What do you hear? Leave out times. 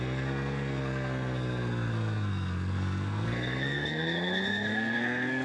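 Mercedes C32 AMG's supercharged 3.2-litre V6 accelerating hard away.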